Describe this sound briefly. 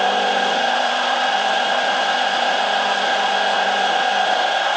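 Milling machine running with a dovetail cutter cutting a tooth into a ratchet wheel under flood coolant: a steady machine whine of several tones.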